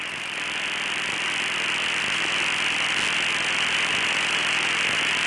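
Helicopter noise heard through the crew's intercom between transmissions: a steady hiss with a faint low hum, slowly getting louder.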